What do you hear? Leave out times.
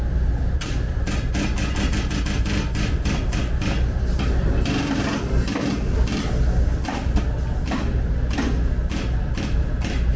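Hammer tapping on car-body sheet metal.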